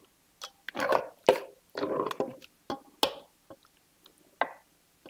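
Metal spoon tapping and scraping while wet sauce and filling are spread over lasagna noodles in a glass baking dish: a run of irregular clicks and soft squelching swishes, the sharpest taps about one and three seconds in.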